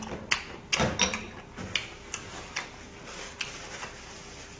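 Pork belly frying in a pan, fat spitting in irregular sharp pops and crackles, a few a second, with a louder cluster about a second in.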